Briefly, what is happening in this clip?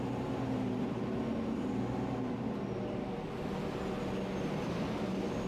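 Cabin sound of a 2010 Nova Bus LFS city bus: the engine and drivetrain hum at a steady pitch, with scattered rattles and clicks from the body.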